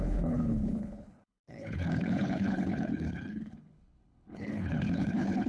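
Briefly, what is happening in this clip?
Caiman bellowing.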